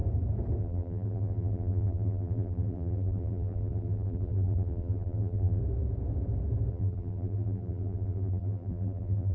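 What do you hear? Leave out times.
Concrete mixer truck's diesel engine running with a loud, steady low rumble and a faint hum above it.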